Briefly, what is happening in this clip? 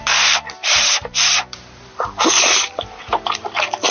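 A person slurping stir-fried cup noodles off chopsticks: five short slurps.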